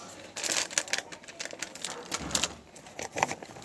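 Close, irregular crisp clicks and crackles of hands handling a crinkly snack packet and a cardboard box of slate pencils, with a soft low thud about two and a half seconds in.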